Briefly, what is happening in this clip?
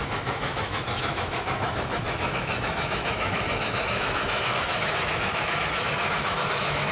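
Steam locomotive working hard under heavy smoke, its exhaust chuffing in an even rapid beat that grows louder as the engine draws near.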